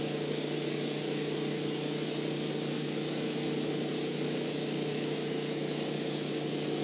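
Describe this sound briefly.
Steady hiss with a low, even hum underneath: recording noise with no programme sound.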